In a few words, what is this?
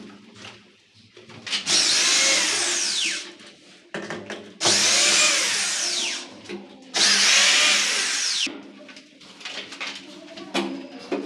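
electric drill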